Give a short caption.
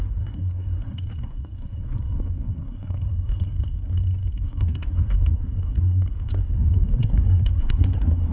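Bicycle riding along a rough path: a steady low rumble from the ride, with frequent small rattles and clicks.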